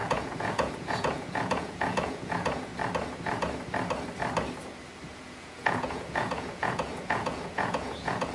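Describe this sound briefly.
Hand-operated bat rolling machine working a DeMarini CF Glitch composite bat through its rollers to break it in.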